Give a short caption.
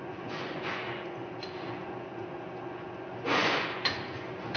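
1966 Poreba TR-70B engine lathe running with a steady gear hum while its carriage controls are worked by hand: about a dozen sharp metal clacks and knocks from the levers and handwheel.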